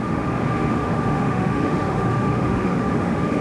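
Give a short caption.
A passing engine.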